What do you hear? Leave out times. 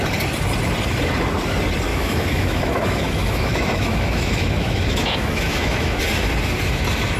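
Norfolk Southern double-stack intermodal freight train's well cars rolling past close by: a steady rumble and clatter of steel wheels on rail, with occasional sharper clacks.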